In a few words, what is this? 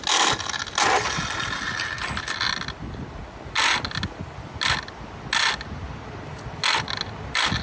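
RC car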